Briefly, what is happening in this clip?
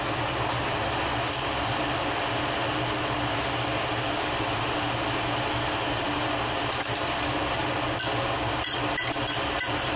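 Glassblowing bench torch flame hissing steadily.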